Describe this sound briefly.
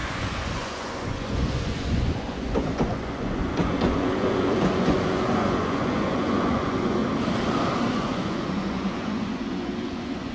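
Tram running on its rails: wheel-on-rail rumble with a motor whine that comes and goes.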